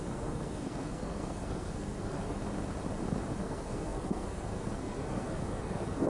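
Steady hiss and low hum of an aged 1930s 35 mm film soundtrack, with a couple of faint clicks in the middle and a short sound near the end.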